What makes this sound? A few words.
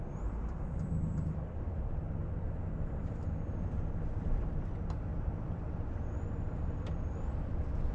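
truck engine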